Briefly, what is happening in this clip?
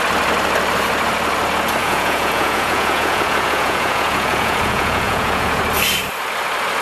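A 1991 Capacity yard mule's engine running steadily, its note shifting a few times.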